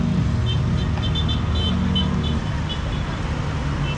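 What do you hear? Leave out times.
Motor vehicle running with a steady low rumble and road noise.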